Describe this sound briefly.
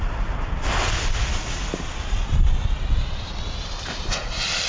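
Pyroland Populum ball-head bomb rockets fired one after another: loud rushing whooshes and shell bursts, several starting suddenly.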